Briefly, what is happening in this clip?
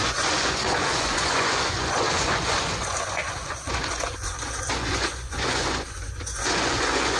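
Plastic poly mailer bag rustling and crinkling in irregular spells as clothes in plastic wrappers are rummaged out of it.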